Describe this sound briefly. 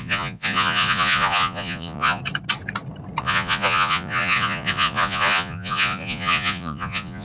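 Typing on a computer keyboard: quick runs of key clicks in bursts with short pauses, over a low steady hum, picked up by a video-call microphone.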